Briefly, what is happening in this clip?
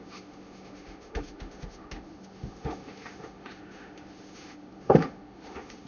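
A hand patting, pressing and shifting a raw, dry-rubbed pork shoulder on a wooden cutting board: soft pats and thumps now and then.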